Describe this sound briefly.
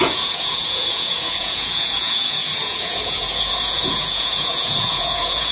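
Large sawmill band saw running, a steady high-pitched hissing whine that does not change.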